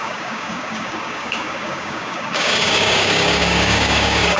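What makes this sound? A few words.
sewing machine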